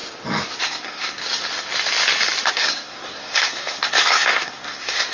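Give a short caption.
Plastic bags and food packaging crinkling and rustling in irregular bursts as groceries are handled.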